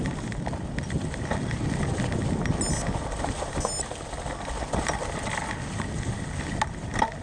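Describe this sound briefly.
Fat-tire mountain bike rolling over dry fallen leaves on a dirt trail: steady tire noise and leaf crunch, with many small rattles and knocks from the bike over bumps.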